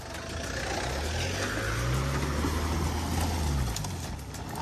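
An off-road 4x4's engine revving up under load as it climbs a rocky slope. The revs rise for a few seconds, then ease off near the end.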